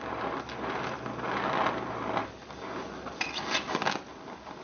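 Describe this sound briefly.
Brazing torch flame running steadily with a hissing rush while a clutch rod's pin hole is built up with braze.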